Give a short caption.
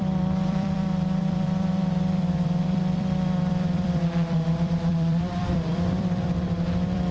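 Multirotor drone's motors and propellers humming steadily, heard through the drone's own camera.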